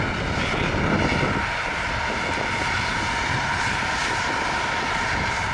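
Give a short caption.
Delta Connection Bombardier CRJ-900's twin rear-mounted General Electric CF34 turbofans running at low power, a steady jet whine over a low rumble, as the jet moves along the runway close by.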